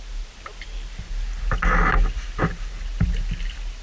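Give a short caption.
Handling sounds of a Stanley vacuum bottle as its cup and stopper are taken off: scattered clicks and knocks.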